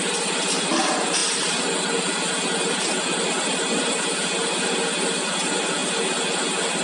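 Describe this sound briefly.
Steady machinery noise from a paint bucket filling line, with a few faint knocks now and then.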